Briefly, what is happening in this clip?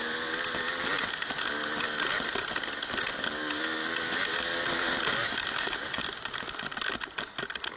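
Honda CR250 two-stroke motocross engine being ridden hard, its pitch rising and falling again and again as the throttle is opened and closed, with clattering throughout.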